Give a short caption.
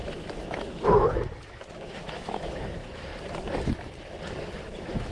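Cyclocross bike ridden fast over a dirt, gravel and grass track: a steady rush of tyre and wind noise, broken by frequent knocks and rattles as the bike hits bumps.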